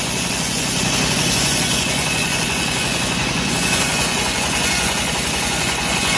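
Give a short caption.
Homemade bandsaw mill running steadily as its blade rips through a teak log, a continuous machine drone mixed with the hiss of cutting.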